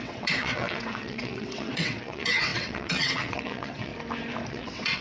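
A metal utensil clinking against a cooking pot: about five sharp clinks spread over a few seconds, the last near the end.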